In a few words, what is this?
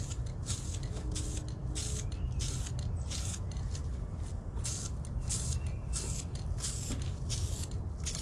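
spray paint can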